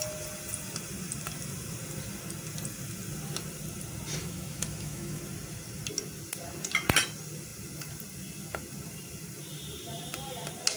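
Cumin, mustard and fennel seeds in hot oil in a steel pot, sizzling faintly with scattered sharp pops and crackles, the loudest about two-thirds of the way through, over a low steady hum. A brief metallic ring at the very start.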